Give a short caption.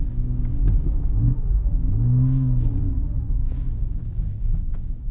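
Porsche Cayman S (987) flat-six engine heard from inside the cabin, running at low revs as the car slides on snow.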